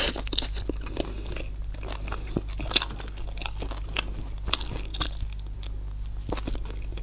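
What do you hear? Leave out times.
Close-miked chewing and biting of braised pork ribs and wide noodles: wet chewing broken by many sharp crunches and clicks all through, over a steady low hum.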